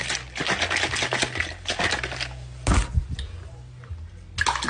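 Plastic sports bottle shaken hard, making a fast, dense rattling that stops about two and a half seconds in. A loud thump follows, and another loud burst comes near the end.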